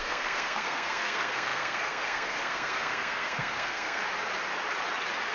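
Audience applauding after the aria ends: dense, steady clapping.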